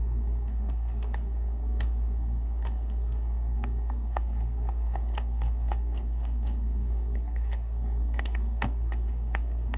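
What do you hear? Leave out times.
Screwdriver with a Phillips bit turning out the small back-cover screws of a plastic CB microphone: irregular light clicks and ticks of the bit and screws against the housing, over a steady low hum.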